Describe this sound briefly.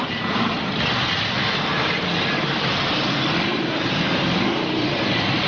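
V8 demolition derby cars running at full throttle, their engine pitch rising and falling, with wheels spinning as two cars shove against each other. It is a steady, dense roar without a single standout crash.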